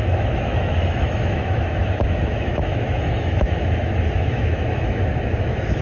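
Union Pacific freight train rolling past: a steady low rumble of the cars on the rails, with three sharp clanks around the middle.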